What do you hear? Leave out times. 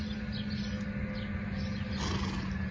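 A steady low hum over a low rumble, with small birds chirping now and then.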